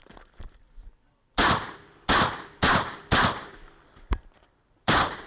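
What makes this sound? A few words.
shotgun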